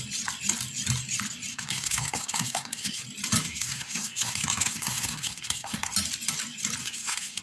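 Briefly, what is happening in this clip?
Wire balloon whisk beating eggs and sugar in a ceramic bowl: rapid, continuous clicking and scraping of the wires against the bowl.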